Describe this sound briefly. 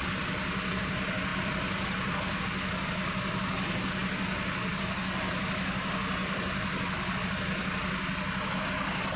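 Idling diesel engines of fire engines, a steady low running noise.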